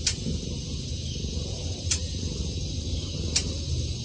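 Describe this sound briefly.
Domestic cat purring steadily close to the microphone, a low continuous rumble.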